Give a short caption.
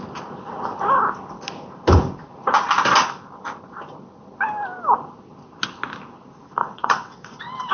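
Kittens mewing.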